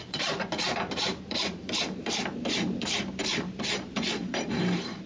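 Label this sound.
hoof rasp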